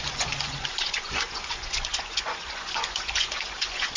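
A Vizsla drinking from and stepping through a shallow trickle of water on creek gravel: a string of small wet clicks and splashes over a faint, steady trickle.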